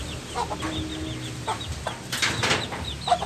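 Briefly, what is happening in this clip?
A brood of young chicks peeping in quick, high, down-slurred cheeps, with a hen clucking among them.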